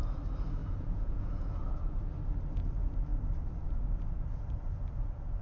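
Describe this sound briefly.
Interior road and engine noise of a Nissan sedan being driven.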